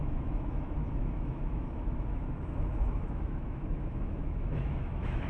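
Steady road and engine rumble of a car driving along a street, as picked up by a dashcam microphone inside the car, fading in at the start.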